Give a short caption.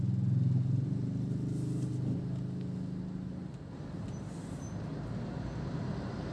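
Large diesel engine of a tour bus running close alongside with a low, steady rumble.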